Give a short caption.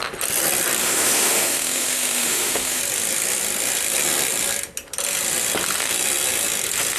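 Dry, rusty bicycle freewheel ratcheting its pawls as the rear wheel spins.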